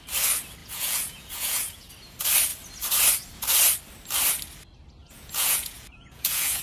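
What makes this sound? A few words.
sand scraping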